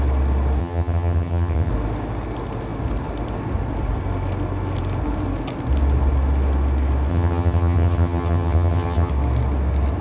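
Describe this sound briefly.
HO-scale model train running past on the layout track, its wheels rolling over the rails with scattered light clicks.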